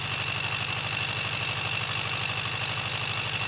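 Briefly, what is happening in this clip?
Simulated Detroit Diesel 4-71 two-stroke inline-four diesel idling steadily, with a steady high whine above the engine note.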